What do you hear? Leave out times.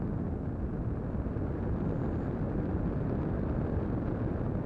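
Airflow rushing over the onboard keychain camera's microphone on a Parkzone Radian electric RC glider in flight: a steady, low rushing noise with no clear tone in it.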